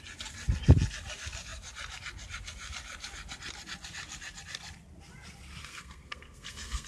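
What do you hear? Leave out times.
Hacksaw cutting through a PVC water pipe: a steady run of rasping strokes, broken by a few short pauses, with low knocks as the pipe is handled.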